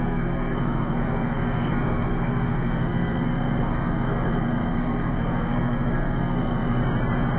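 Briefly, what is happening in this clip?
Steady machine hum and fan noise from a running CNC plasma table while its digitizing probe traces a steel part, with no cutting arc.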